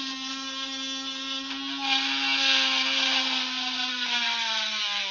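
Small 12-volt DC motor of a homemade mini drill press running with a steady whine as its bit drills through a plastic CD. About one and a half seconds in, a scratchy grinding joins as the bit cuts into the disc, and the motor slows slightly near the end.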